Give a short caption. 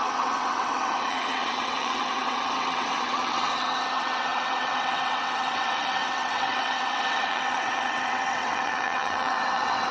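Handheld electric heat gun running steadily, its fan blowing hot air with a steady motor whine, used to heat out stress marks in ATV plastic.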